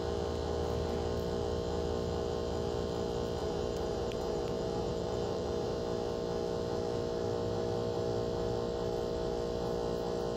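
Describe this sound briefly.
A steady hum made of several fixed tones that does not change.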